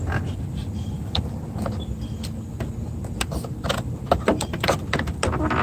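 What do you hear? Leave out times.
Metal pry tool working the plastic interior trim cover behind a 2005 Dodge Grand Caravan's side mirror loose from its clips.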